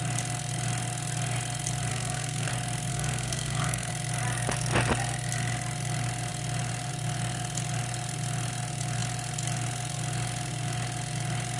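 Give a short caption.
Washing-machine motor running on the bench with a steady low electrical hum.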